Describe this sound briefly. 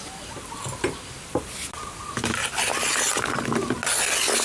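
Cleaver blade knocking on a wooden cutting board in single, irregular chops while vegetables and meat are cut.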